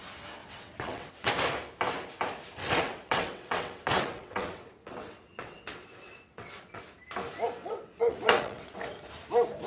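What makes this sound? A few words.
dog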